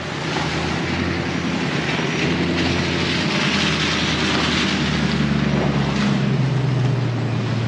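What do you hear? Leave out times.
A vehicle engine running steadily.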